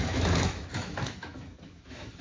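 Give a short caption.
Irregular rustling, scraping and clicking of electrical cables being handled and pushed into a breaker panel.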